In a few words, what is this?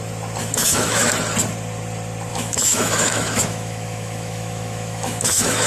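cable-tie machine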